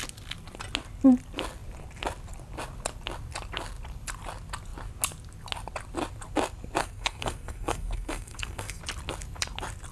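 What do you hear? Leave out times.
Close-up mouth sounds of biting and chewing a rice-paper roll of grilled pork sausage (nem nướng), fresh herbs, pickled vegetables and a deep-fried crispy rice-paper stick: steady wet chewing with many small crunches.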